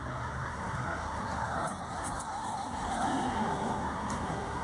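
Steady rushing noise like a passing car, swelling a little around the middle, with light metallic jingling clicks.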